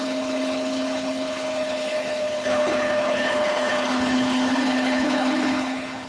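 Electric meat grinder running with a steady motor hum as lentils are pushed through it and ground; it gets louder about two and a half seconds in and fades out near the end.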